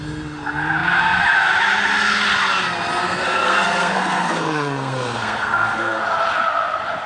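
Mini Cooper cornering hard with its tyres squealing loudly, the engine note rising and falling underneath. The squeal starts about half a second in and eases off near the end.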